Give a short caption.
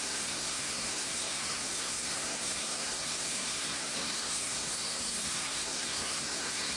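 Steady rushing noise of a steam-hauled train on the move, heard from an open carriage window, with the hiss and exhaust of the three locomotives at its head blending into one continuous sound.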